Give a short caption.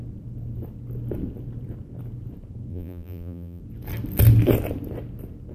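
A person biting and chewing a whole unpeeled banana, peel and all.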